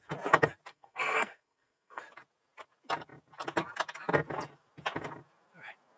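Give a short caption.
Irregular knocks, scrapes and rattles of an aluminium-framed solar panel and its mounting hardware being handled and shifted on a trailer roof, with the man kneeling and moving about on it.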